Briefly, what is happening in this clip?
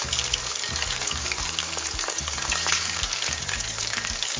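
Chicken pieces deep-frying in hot oil in a wok.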